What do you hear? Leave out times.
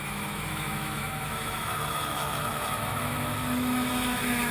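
Stock car's engine running at idle, its pitch rising and falling gently a couple of times.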